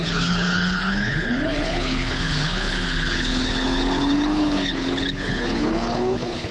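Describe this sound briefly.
Two drift cars sliding in tandem: their engines rev up and down constantly on and off the throttle over continuous tyre screech.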